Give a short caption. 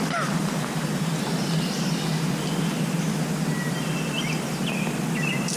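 Birds calling in the background: several short, high chirps and whistles over a steady low outdoor rush.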